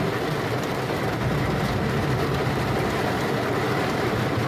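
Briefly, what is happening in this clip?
Heavy rain falling steadily.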